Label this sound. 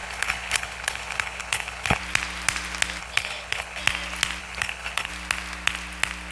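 clapping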